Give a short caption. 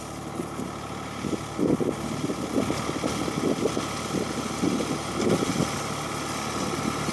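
Ford 4000 tractor engine running as it pulls a hay rake toward and past the listener.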